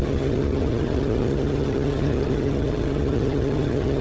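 Steady low rumble and hiss of background room noise, unchanging, with no distinct events.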